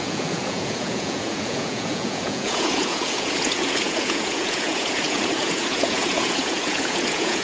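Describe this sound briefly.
Shallow rocky stream rushing over stones.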